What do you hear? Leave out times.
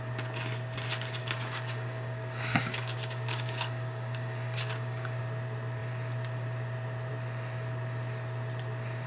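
Steady low electrical hum of room tone.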